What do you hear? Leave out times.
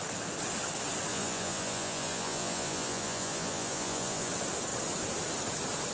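Fast mountain river rushing over a rocky, boulder-strewn bed: a steady, unbroken roar of white water.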